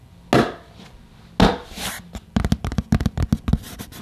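Two sharp knocks about a second apart, then a quick run of lighter taps and clicks.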